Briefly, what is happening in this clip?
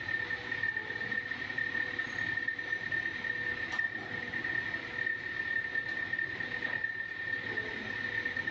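CNC lathe boring its chuck jaws with a boring bar under coolant, the machine running with a steady hum.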